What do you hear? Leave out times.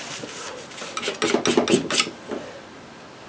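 Metal painting knife scraping and tapping thick oil paint on a panel, in two spells of quick scrapes and ticks.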